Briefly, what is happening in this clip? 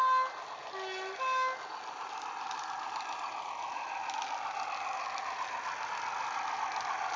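Simulated Class 31 diesel engine sound from a Soundtraxx Econami sound decoder, played through the small speaker of a model locomotive as it runs past.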